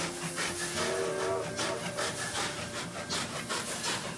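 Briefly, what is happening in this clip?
Steam locomotive working past with a steady hiss and a rapid run of exhaust beats, sounding its whistle.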